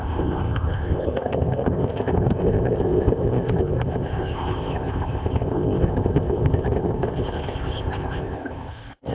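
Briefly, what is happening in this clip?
Underwater sound picked up by a diver's camera: a steady rushing and gurgling of water and air bubbles.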